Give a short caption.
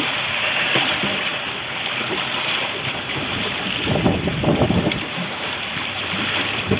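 Wind and choppy sea water washing around a small open boat, a steady rush.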